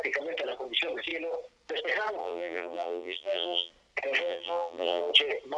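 Speech only: a man talking continuously in Spanish, a weather forecast given over a telephone line.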